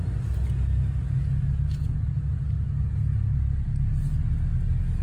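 Jeep engine running slowly, heard from inside the cabin as a steady low rumble.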